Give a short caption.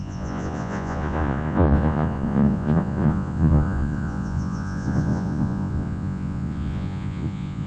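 Thunder: a low rumble fading in.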